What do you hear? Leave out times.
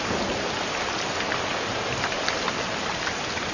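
Steady rain falling into standing water, a dense patter of drops on the puddle's surface.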